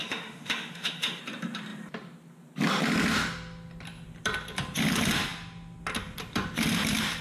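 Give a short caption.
Light metallic clicks of lug nuts being threaded onto wheel studs by hand.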